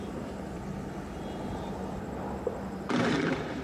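A single loud shot about three seconds in from riot police firing tear gas, with a brief echoing tail, and a faint pop shortly before it.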